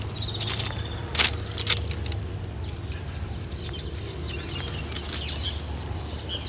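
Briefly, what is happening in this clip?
Birds chirping on and off over a faint, steady low hum.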